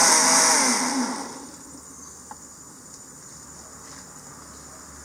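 Electric mixer grinder blending dragon fruit with milk, its motor running loudly and then switched off, winding down with a falling pitch about a second in. A faint click follows.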